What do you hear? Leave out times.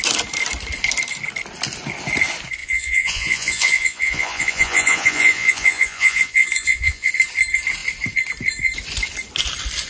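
Irregular splashing and pattering of water, as if someone is washing in the shallows, over a steady high trill that pulses evenly throughout.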